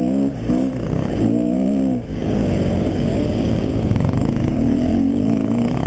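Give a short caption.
Husqvarna TE 250 enduro motorcycle engine heard close up from the bike, revving up and down continuously as it is ridden over a rough dirt trail, with brief throttle-offs a few times.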